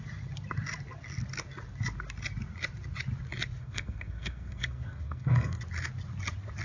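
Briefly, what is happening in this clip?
Carving knife slicing shavings from a wooden spoon blank.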